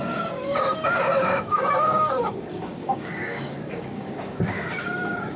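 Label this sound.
rooster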